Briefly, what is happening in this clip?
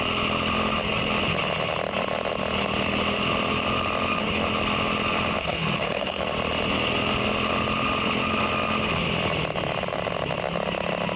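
Quarter midget race car's small engine running steadily at racing speed, heard up close from on board the car.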